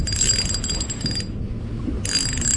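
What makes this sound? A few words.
fishing reel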